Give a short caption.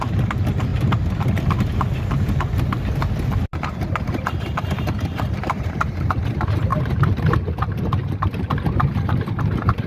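A horse's hooves clip-clop steadily on a paved city street as it pulls a tonga, a horse-drawn cart. Traffic and voices sound in the background.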